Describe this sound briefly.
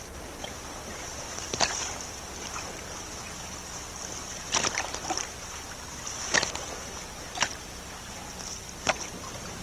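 Choppy lake water sloshing at the waterline against a ship's hull and shoreline rock.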